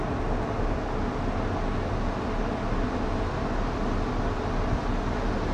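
Steady mechanical hum with a hiss over it, unchanging throughout.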